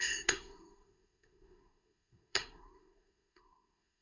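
Two brief crackling bursts about two seconds apart, the first ending in a sharp click, from quick TIG tack welds on thin cold-rolled steel.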